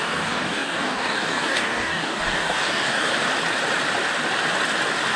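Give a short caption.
Shallow stream running over and between rocks, a steady rush of water.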